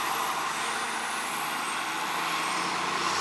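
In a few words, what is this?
fire engine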